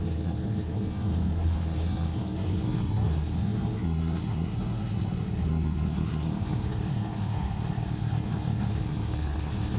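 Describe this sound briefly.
Turbocharged Mitsubishi Lancer's engine idling steadily.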